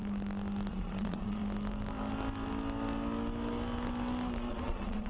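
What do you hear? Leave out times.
Honda K20 inline-four engine in a Toyota MR2 Spyder race car, heard from inside the cabin at track pace.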